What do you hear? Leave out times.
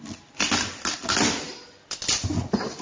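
Clear plastic wrap, an invoice pouch and packing tape being cut, peeled and torn off a cardboard box, crinkling, scraping and tearing in irregular bursts with short pauses between them.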